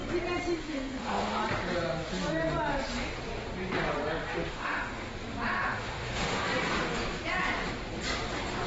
Jingmei St., Wenshan Dist., Taipei City - Traditional markets